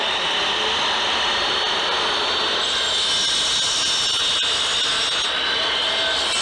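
Bosch miter saw starting abruptly and cutting through a bamboo pole: a loud, steady high whine with the rasp of the blade through the cane. Near the end the trigger is let go and the motor's whine starts to fall as the blade spins down.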